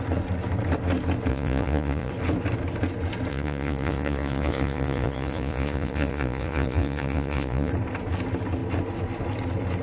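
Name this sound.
meat grinder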